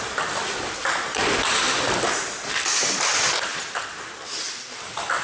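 Table tennis ball clicking off bats and the table: a string of short, sharp, irregular clicks, the loudest a little under one and a half seconds in.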